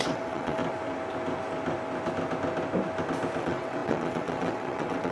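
Chauvet Q-Spot 260 LED moving-head light's pan and tilt stepper motors running as the head homes after power-on: a steady whine over a fine mechanical rattle, with a sharp click right at the start.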